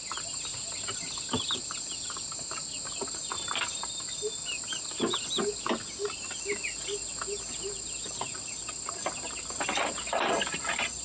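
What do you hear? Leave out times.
Steady high buzzing of insects, broken by a few clusters of sharp wooden knocks and clatters from boards and poles being handled.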